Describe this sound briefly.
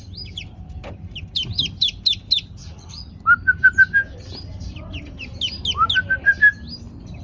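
A brood of newly hatched ducklings peeping.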